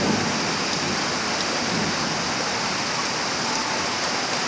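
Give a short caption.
Rain falling steadily, a constant hiss.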